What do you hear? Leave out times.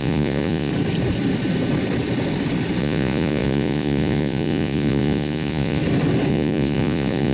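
Wet/dry shop vacuum running steadily with a loud rushing hiss, its hose sucking nesting debris out of the bottom of an AC condenser unit; the hiss shifts slightly now and then as the nozzle moves through the debris.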